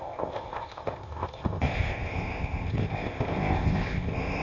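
Water splashing and rushing around an inflatable dinghy, with wind on the microphone; the sound steps up louder and more even about two seconds in.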